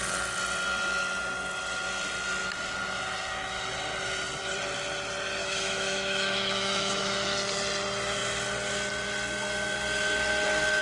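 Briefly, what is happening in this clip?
Electric-powered scale model helicopter of the Lockheed XH-51N, with a 2 m rotor, in flight.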